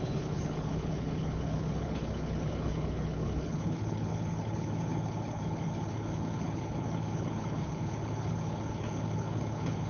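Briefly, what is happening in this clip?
A bus's diesel engine running, heard from the back seat inside the cabin.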